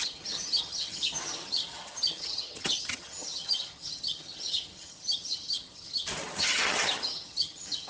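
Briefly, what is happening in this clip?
Small kitchen knife cutting and scraping through a ripe mango on a plastic cutting board, with scattered taps of the blade on the board and a few louder scrapes. Birds chirp steadily in the background.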